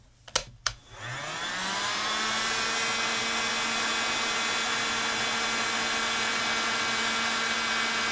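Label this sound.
heat gun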